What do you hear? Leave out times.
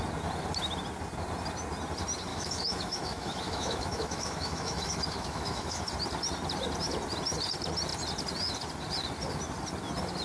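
Small birds chirping and twittering over a steady low outdoor rumble.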